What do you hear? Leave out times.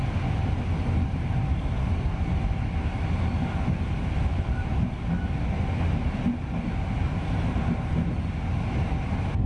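Passenger train coach running, heard from inside the cabin: a steady low rumble with a constant hum.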